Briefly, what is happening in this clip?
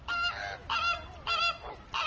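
Flamingos honking.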